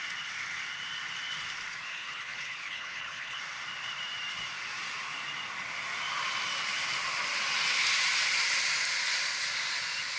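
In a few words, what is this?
wind noise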